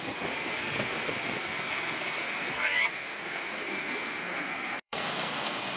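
Whitewater rushing steadily down a narrow rock chute in a river. About two and a half seconds in, a person gives a short rising shout over the water.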